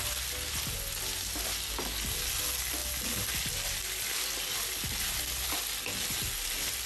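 Minced beef and prawn mixture sizzling in a non-stick frying pan while a wooden spatula stirs and scrapes through it, with a couple of light clicks of the spatula against the pan.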